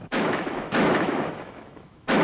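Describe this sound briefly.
Horses' hoofbeats.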